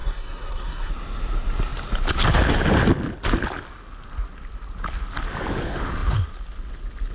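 Breaking wave and whitewater rushing over a stand-up paddleboard, with wind rumbling on the camera's microphone. The rush is loudest about two and a half seconds in, turns muffled for about a second as the camera goes under the water, then splashing surges come back.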